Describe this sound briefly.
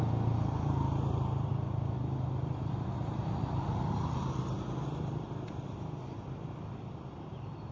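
Road traffic on a city street: motor vehicles passing one after another in a continuous engine rumble that swells and fades with each pass.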